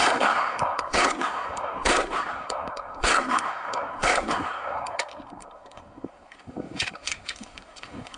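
Five single shots from a semi-automatic 9mm KP-44, about a second apart, each followed by a fading echo. Near the end come a few lighter clicks as the gun is handled, having run empty.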